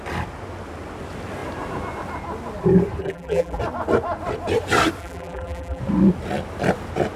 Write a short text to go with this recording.
Sea lions close to the fish sellers at Caleta Portales. Recorded by a MS Schoeps CCM41+CCM8